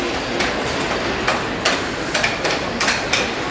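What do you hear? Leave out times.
Irregular sharp clacks and knocks of play over a steady rushing background, about a dozen impacts scattered through, from a team game in progress.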